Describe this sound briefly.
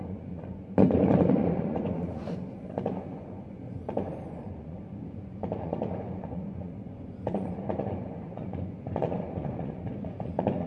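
Fireworks display going off.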